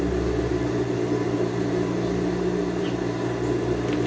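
Steady low background hum with a faint even hiss, and a couple of faint ticks near the middle and the end.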